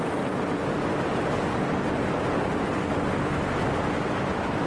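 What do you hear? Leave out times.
Steady rush of water and wind from a chase boat under way on a lake, with the boat's engine droning faintly underneath.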